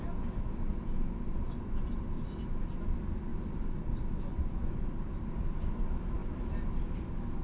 Inside a tram - announcement of the next station
soundmap nrw - social ambiences and topographic field recordings
Deutschland, European Union, 9 May 2010, ~12:00